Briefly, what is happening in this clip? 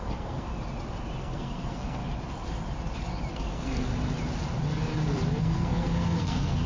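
Outdoor ambience.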